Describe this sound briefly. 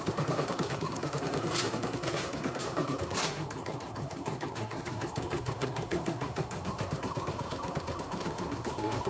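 CNY portable embroidery machine stitching at speed on a test run after repair: a fast, even rattle of the needle mechanism over a motor whine.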